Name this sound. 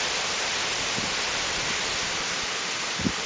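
rain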